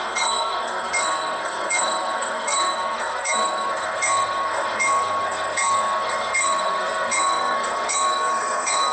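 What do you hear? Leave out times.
Model railroad sound.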